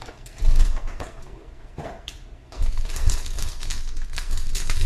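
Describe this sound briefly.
Foil trading-card pack wrappers being torn open and crinkled by hand, in bursts.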